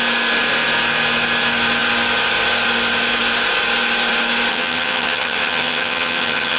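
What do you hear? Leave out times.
Nomura NN-32YB2 CNC lathe machining a brass part: the spindle turns the bar while a tool cuts it, a steady machine whine with a constant high tone.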